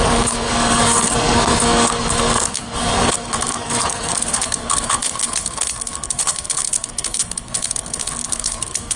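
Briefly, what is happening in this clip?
Electric arc from a 13.8-volt power supply crackling and popping irregularly as a live wire is held against a motherboard's northbridge chip, burning into it. A faint steady low hum runs underneath.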